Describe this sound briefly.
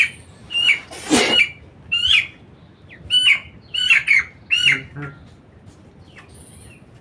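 Chickens calling.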